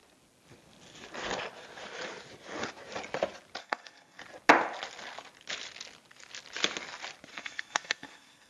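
Plastic bags crinkling and a cardboard box being handled as a kit is unpacked, a run of rustles and small ticks, with one sharp click about four and a half seconds in.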